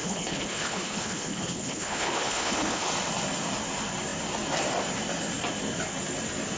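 A metal spoon stirring and lifting Indomie noodles in an aluminium pot, with a few light scrapes against the pot, over a steady hiss from the cooking.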